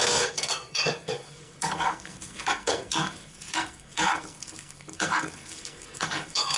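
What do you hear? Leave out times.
A metal spoon stirring spaghetti into tomato sauce in a nonstick frying pan: a dozen or so uneven scrapes and clinks of the spoon against the pan.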